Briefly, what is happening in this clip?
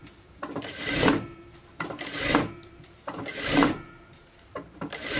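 Industrial sewing machine stitching in about five short runs with brief pauses between, while stretched chiffon is gathered into ruffles.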